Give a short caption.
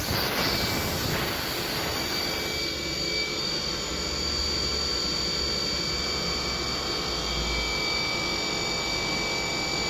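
CNC machining centre milling an aluminium plate with a small end mill under coolant spray: a steady hiss of cutting and spray, with a high spindle whine.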